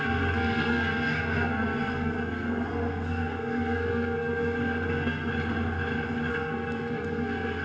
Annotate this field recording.
amazing tonal sounds from a pedestrian suspension bridge on Princes Island Calgary Canada